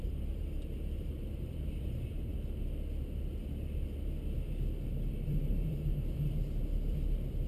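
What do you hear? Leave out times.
Strong wind buffeting a car, heard inside the cabin as a steady low rumble.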